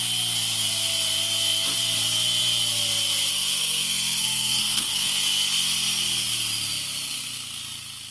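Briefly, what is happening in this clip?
Ducati Scrambler 800's air-cooled L-twin engine running through a MIVV Ghibli slip-on exhaust, its note rising and falling over and over as it is revved and eased off.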